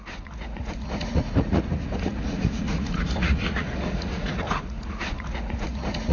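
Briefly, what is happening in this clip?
A dog panting.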